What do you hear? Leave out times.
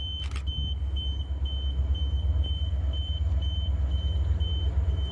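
Qube diesel locomotive hauling loaded hopper wagons as it approaches, its engine's deep rumble growing steadily louder. A rapidly pulsing high-pitched beep sounds throughout.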